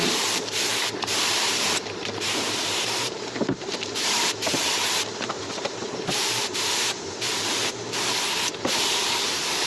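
Gravity-feed air spray gun hissing as it sprays white colour coat onto a masked truck roof. At first it comes in short bursts as the trigger is pulled and released, then it runs as one steady hiss from about nine seconds in. There is a sharp click about three and a half seconds in.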